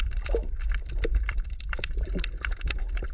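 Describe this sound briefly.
Underwater ambience heard through a submerged camera: a steady low rumble with dense, irregular crackling clicks throughout.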